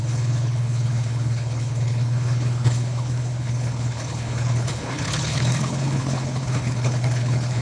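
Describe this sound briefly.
1944 Farmall A's four-cylinder gasoline engine running as the tractor is driven.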